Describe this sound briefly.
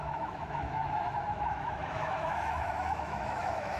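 A car doing donuts: its tyres squeal continuously, with the engine running underneath.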